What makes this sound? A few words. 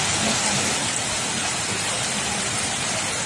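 rain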